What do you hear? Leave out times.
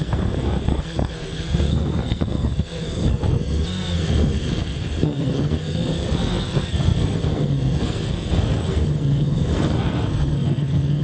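Electric quadcopter's brushless motors and propellers whirring in flight, heard from a camera on the frame itself. The pitch drifts up and down as the throttle changes, over a fixed high whine.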